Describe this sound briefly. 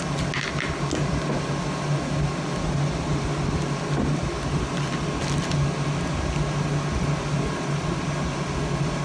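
Steady low mechanical hum.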